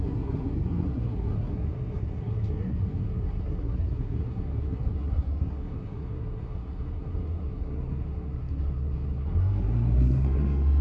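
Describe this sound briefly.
Dennis Trident double-decker bus engine heard from inside on the upper deck.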